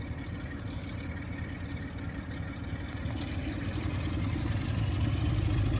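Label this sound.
diesel locomotive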